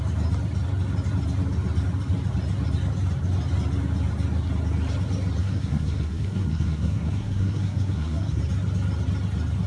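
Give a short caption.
An engine idling steadily: a constant low rumble.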